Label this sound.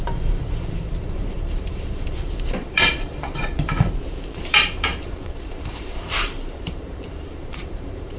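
pool cue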